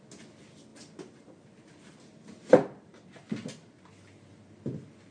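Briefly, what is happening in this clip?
Irregular knocks and clunks from hands working inside an under-sink kitchen cabinet.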